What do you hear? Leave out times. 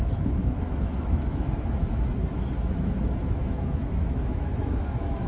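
Electric commuter train running along the line, heard from inside the driver's cab: a steady low rumble of wheels and running gear.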